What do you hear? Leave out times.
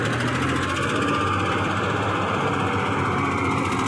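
Caterpillar 966F wheel loader's diesel engine running under load as it digs into sand and lifts a full bucket, with a whine that rises and falls over the engine drone.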